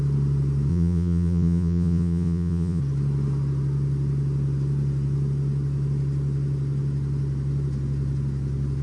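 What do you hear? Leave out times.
The Cummins ISX 525 hp straight-six diesel of an International ProStar dump truck, heard from inside the cab, running under load with about 32 tons of gravel aboard.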